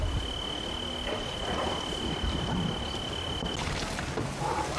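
An insect's steady, high trill holds one pitch for about three and a half seconds, then stops abruptly just after a single sharp click.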